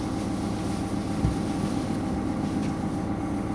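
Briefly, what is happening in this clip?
Diesel engine of a DB class 641 railcar idling while the train stands still, heard inside the passenger compartment as a steady low hum.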